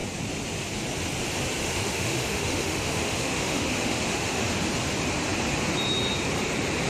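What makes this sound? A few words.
flowing water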